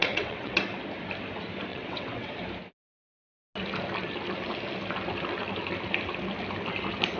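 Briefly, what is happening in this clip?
Fish curry gravy simmering in a pan.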